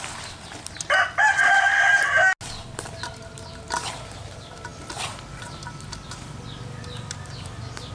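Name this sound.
rooster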